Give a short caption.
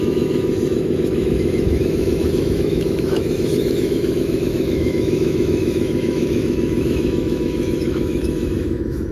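Simulated diesel truck engine sound from the 1/14 Tamiya Mercedes dump truck's sound unit, running steadily.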